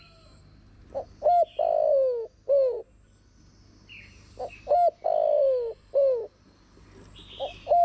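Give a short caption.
Spotted dove cooing.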